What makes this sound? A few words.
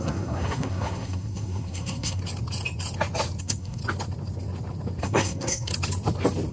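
ratchet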